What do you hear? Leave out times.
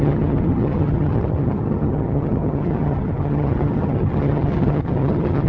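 Steady low rush of airflow buffeting the microphone of a camera mounted on a hang glider in flight.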